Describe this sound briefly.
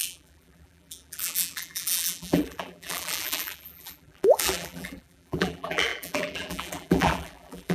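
Aluminium antenna parts and bagged metal hardware being handled and set down on a tabletop, giving light metallic clinks and rattles, with plastic bags and the cardboard box rustling, in irregular bursts separated by short pauses.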